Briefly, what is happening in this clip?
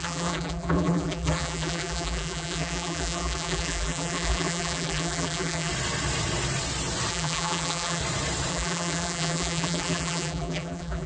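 Warm tap water running from a faucet into a stainless-steel utility sink, splashing over an outboard carburetor body held in the stream to rinse off water-soluble carb cleaner.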